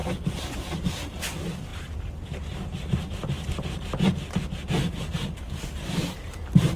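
Hand brush scrubbing stripper-soaked textured cedar weatherboard in quick back-and-forth strokes, the bristles rasping over the wood as the old tinted acrylic finish is worked out of the grain. The strokes get louder and faster about six and a half seconds in.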